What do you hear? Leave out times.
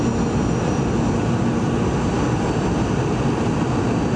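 Cabin noise inside a Boeing 717 descending on approach: a steady roar of airflow and its two rear-mounted Rolls-Royce BR715 turbofans, with a steady low hum and a faint high whine that drifts slightly in pitch.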